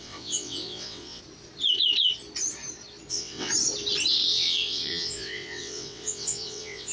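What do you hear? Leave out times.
Euphonia (gaturamo) singing.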